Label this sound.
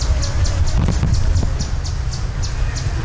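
insect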